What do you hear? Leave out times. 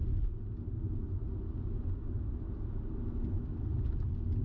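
A car being driven.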